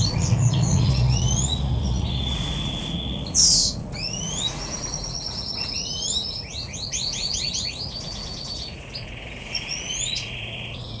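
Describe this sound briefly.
Small caged songbirds chirping continually.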